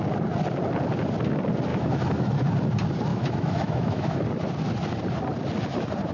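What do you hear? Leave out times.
River water taxi underway: a steady low rumble of its engine and water rushing past the hull, with wind buffeting the microphone at the bow.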